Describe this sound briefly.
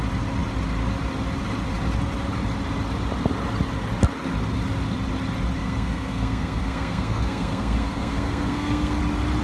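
Large truck's engine running, heard from inside the cab while it is driven, with road rumble beneath.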